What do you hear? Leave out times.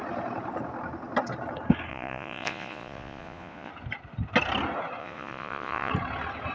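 Russian-made tractor engine running under a front-loader carrying broken bricks, with scattered knocks.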